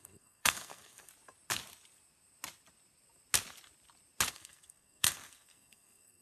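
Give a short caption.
Machete-type bush knife chopping through woody stems and undergrowth.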